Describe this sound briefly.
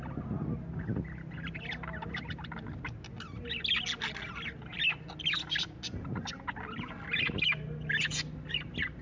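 Budgerigars chattering, with many short squawks and chirps in quick, irregular succession over a low steady hum.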